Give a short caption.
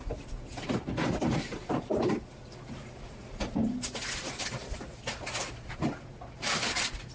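Kitchen handling noise: a refrigerator door opening, plastic food containers and lids knocking as they are set onto the fridge shelves, and rustling.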